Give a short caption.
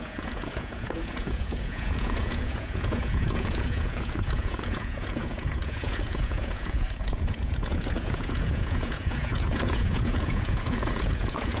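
Full-suspension mountain bike, a YT Tues, descending a rough enduro trail at speed, with steady wind rush on the camera microphone and tyre roar over dirt and rock. Frequent knocks and rattles come as the bike hits bumps.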